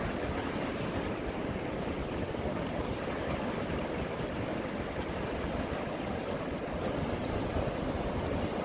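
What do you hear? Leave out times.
Ocean surf washing onto a beach in a continuous rush of waves.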